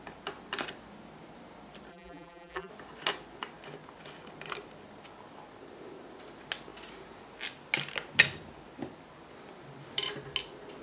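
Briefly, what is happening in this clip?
Irregular metal clicks and taps of a screwdriver and loose parts on a Pfaff 1245 industrial sewing machine head as its face cover is unscrewed and taken off, with a few sharper clinks among them.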